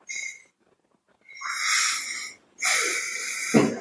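Three short, breathy hisses with a thin whistle in them, picked up by a video-call microphone; the middle two are longer and louder.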